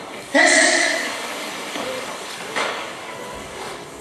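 A voice calls out briefly about half a second in, then the sound fades to low room noise with one light tap near three seconds.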